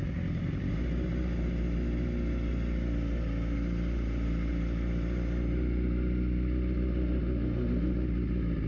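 Motorcycle engine idling steadily, heard close up.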